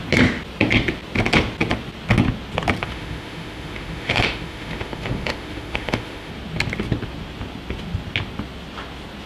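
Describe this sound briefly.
18650 lithium cells being handled and set into a hard plastic battery pack case: scattered clicks and knocks of the cells against the plastic.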